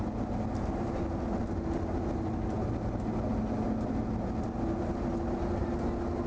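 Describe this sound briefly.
Routemaster coach's diesel engine running under way with a steady drone, heard from the front of the bus.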